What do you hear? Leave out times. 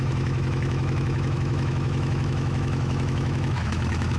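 Ford engine of a home-built pulling tractor with open chrome stack exhausts, running steadily.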